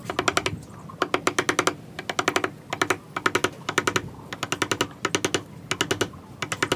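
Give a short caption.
Steel woodworking chisel driven into hardwood with quick, light blows.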